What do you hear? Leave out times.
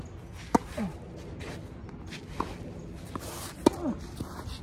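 Tennis rally.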